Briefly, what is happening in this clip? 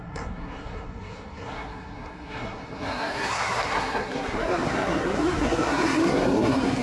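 Traxxas X-Maxx electric RC monster truck driving on pavement.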